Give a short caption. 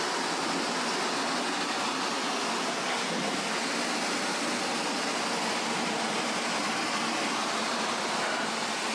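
Pressure-washer spray from a handheld wand blasting water into the fins of an air-conditioning condenser coil, a steady hissing rush.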